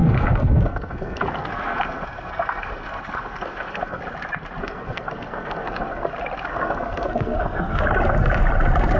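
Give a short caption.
Muffled underwater gurgling and sloshing of water around a submerged camera.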